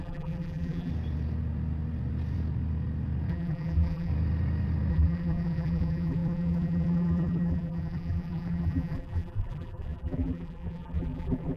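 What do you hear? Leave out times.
Auto-rickshaw engine running steadily while the rickshaw drives along, heard from inside the open cab as a loud low drone.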